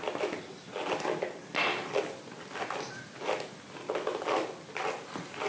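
Detangling brush drawn through curly hair in repeated short rustling strokes, about two a second. A sharp click about halfway through is the loudest sound.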